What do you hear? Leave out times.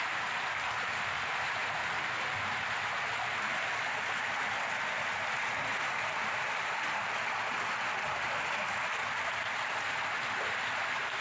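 Heavy rain, with rainwater streaming down concrete steps in a steady rush.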